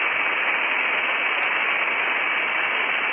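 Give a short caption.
Steady static-like hiss, even and unchanging, with a faint high steady whine running through it.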